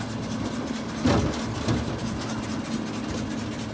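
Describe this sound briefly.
Amusement-park monorail car running along its raised rail: a steady low running noise and hum, with occasional sharp clunks from the car and track.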